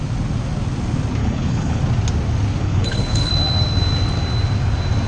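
Wind rushing over a bicycle-mounted camera's microphone while riding in city traffic, a steady low rush. About three seconds in, a thin high ringing tone starts and holds for a couple of seconds.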